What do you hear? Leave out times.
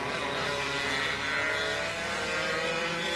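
Several 125cc two-stroke Parilla Leopard kart engines racing.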